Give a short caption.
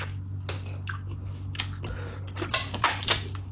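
Close-miked eating sounds: wet lip smacks, finger sucking and chewing as saucy curried fish and rice are eaten by hand, in many short, sharp clicks. A steady low hum runs underneath.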